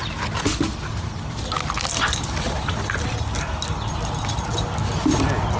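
Cardboard parcel boxes being handled and opened, with crackling and clicking, busiest about one and a half seconds in. A dog gives a short vocal sound about four and a half seconds in.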